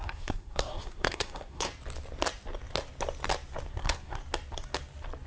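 Close-miked chewing and mouth sounds of someone eating soft mousse cake: many short, irregular clicks and smacks over a low steady hum.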